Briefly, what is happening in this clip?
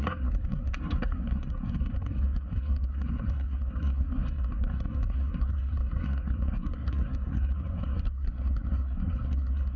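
Steady low rumble of wind buffeting and tyre noise on a bicycle-mounted GoPro as the bike rolls along a paved trail.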